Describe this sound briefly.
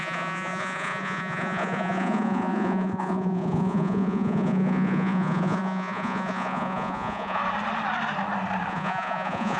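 Racing cars' engines on a circuit, revving up and dropping back over and over as the cars accelerate and brake through the corners.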